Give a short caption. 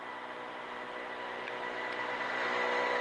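Passing road traffic.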